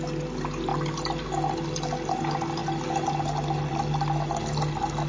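Water pouring in a thin stream from the spout of a Yixing clay teapot into a glass teapot, splashing and trickling.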